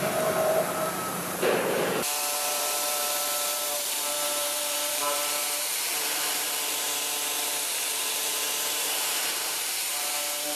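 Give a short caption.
Vertical machining center milling a metal mold, first roughing with a 32 mm cutter at 1,440 rpm.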